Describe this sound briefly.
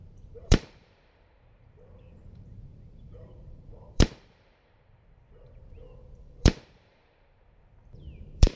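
Savage A17 semi-automatic rifle firing 17 HMR rounds.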